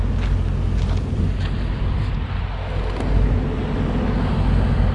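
A hand scrapes snow off a wooden fence rail in a few short swipes during the first two seconds, over a steady low rumble.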